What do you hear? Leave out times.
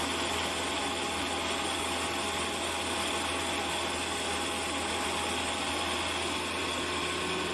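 Steady, unchanging drone of a working machine's engine, with a few faint steady hums over it and no distinct impacts or grinding bursts.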